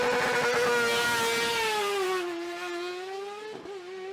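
Motorcycle-engined Osella PA21 JRB sport prototype accelerating hard away from a hill-climb start, its high-revving engine note held up high, then slowly falling in pitch and fading as the car draws away. A brief dip in the note near the end is a gear change.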